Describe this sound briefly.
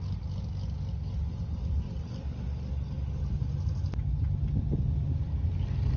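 Piston engine of a small single-engine high-wing propeller plane running at low taxi power, a steady low drone.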